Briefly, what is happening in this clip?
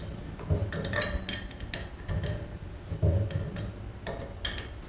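Small Allen key clicking and ticking against a stainless steel sink leg socket as a set screw is turned to tighten the leg: faint, irregular metal clicks.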